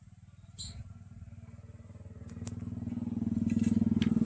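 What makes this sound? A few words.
motorcycle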